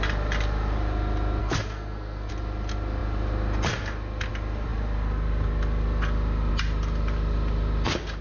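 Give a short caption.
Pneumatic framing nailer driving nails into wooden floor joists.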